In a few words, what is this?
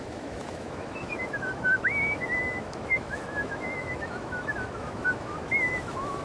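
whistling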